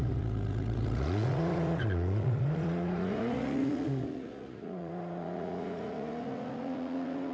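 Car engine revving: a low steady run, a quick blip about one and a half seconds in, then a long climb in pitch that drops back once about four and a half seconds in before rising again.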